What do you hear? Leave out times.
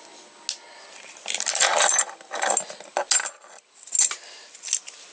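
Sparse sharp metallic clicks from handling and picking a Yale 50mm brass padlock.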